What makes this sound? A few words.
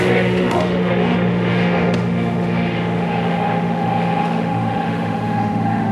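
airplane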